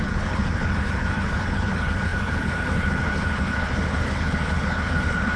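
XCMG XS203J single-drum road roller's diesel engine running steadily, with a thin steady whine above the low engine hum.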